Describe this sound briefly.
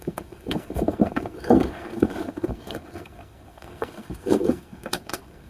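Scattered knocks and bumps as a thornback ray is handled on a boat deck.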